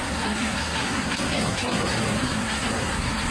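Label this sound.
tobacco pipe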